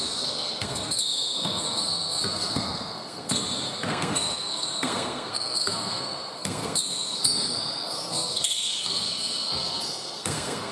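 Basketball game sounds in a large gym hall: sneakers squeaking in short, repeated, high chirps on the hardwood court, mixed with the knocks of a basketball being dribbled.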